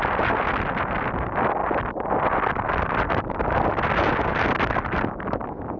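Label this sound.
wind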